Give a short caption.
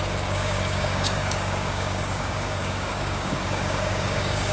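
Ferrari California's 4.3-litre V8 idling steadily, a low, even hum heard from around the rear of the car.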